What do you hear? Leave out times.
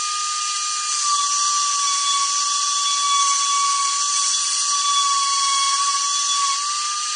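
Angle grinder with an abrasive disc whining steadily as it grinds a weld bead flush on steel sheet.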